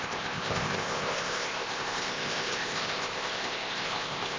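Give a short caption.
Lionel O-gauge electric toy trains running on tubular three-rail steel track: a steady whirr of motors and gears with the rolling rattle of wheels on the rails. Among them is a postwar Lionel 623 NW2 switcher, serviced with new motor brushes and collector rollers and freshly lubricated gears, running smoothly.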